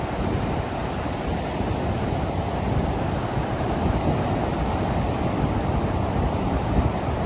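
Steady rush of small surf waves breaking and washing over shallow sand, with wind rumbling on the microphone.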